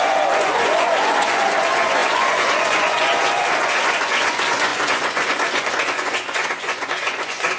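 Audience clapping and cheering, with voices whooping in the first few seconds; the clapping thins out to scattered claps near the end.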